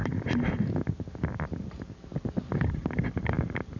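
Irregular rustling and crackling very close to the microphone, with clusters of small clicks over a low rumble: handling or movement right at the mic.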